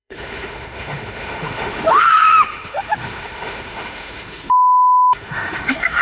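Steady rush of shallow river water, with a short rising cry about two seconds in. About four and a half seconds in, a single flat beep sounds for just over half a second: a censor bleep.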